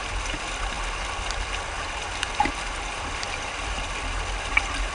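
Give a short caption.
Shallow river rapids rushing and gurgling over rocks: a steady, unbroken water noise with scattered small ticks of splashing.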